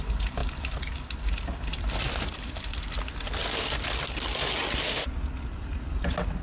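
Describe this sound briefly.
Food preparation on a plastic cutting board: a knife slicing and tapping.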